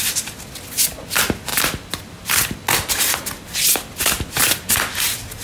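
A deck of tarot cards shuffled by hand, overhand, cards sliding from one hand to the other: a run of short papery swishes, about two a second.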